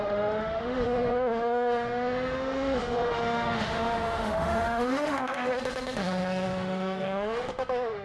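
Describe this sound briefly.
Ford Fiesta RS WRC rally car's 1.6-litre turbocharged four-cylinder engine revving hard, its pitch climbing and dropping again and again through quick gear changes as the car passes.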